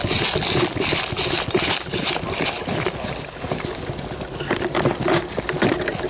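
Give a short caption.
Rustling and crunching of footsteps through dry leaf litter, with the burlap ghillie wrap on the rifle brushing close to the microphone.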